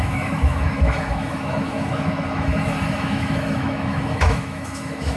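Excavator's diesel engine running steadily, with a few low thumps about half a second in and a single sharp knock about four seconds in.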